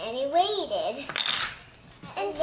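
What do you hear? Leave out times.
A young child's voice making sounds without clear words.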